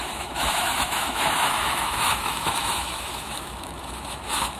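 Plastic shopping bags rustling and crinkling as they are handled, an irregular crackly noise that comes and goes in waves.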